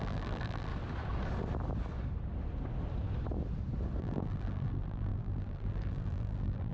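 Wind buffeting a mounted camera's microphone during a downhill ski run, with skis hissing and scraping over packed, groomed snow.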